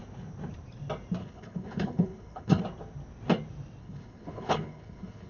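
Metal rotisserie spit knocking and clinking against the kettle grill's rotisserie ring and motor bracket as the skewered chicken is set in place: several separate sharp knocks, the loudest three in the second half.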